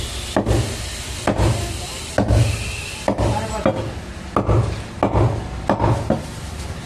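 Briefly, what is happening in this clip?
A steel meat cleaver chops goat meat on a thick wooden chopping block.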